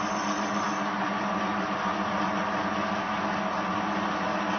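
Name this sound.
lathe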